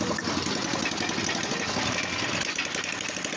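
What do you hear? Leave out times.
A small engine running with a fast, even thumping beat that does not let up.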